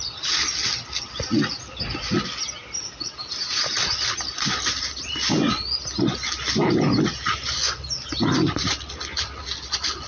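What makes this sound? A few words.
dog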